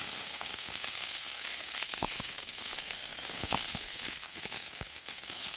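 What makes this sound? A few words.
frying food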